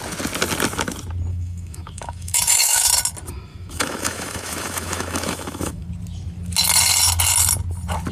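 Small pebbles poured into a glazed ceramic planter, clattering in two short bursts about two and a half and six and a half seconds in, as a gravel drainage layer goes into the bottom of the pot.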